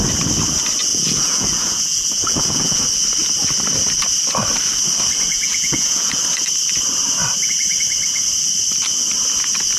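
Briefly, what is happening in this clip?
Steady, high-pitched drone of insects chorusing.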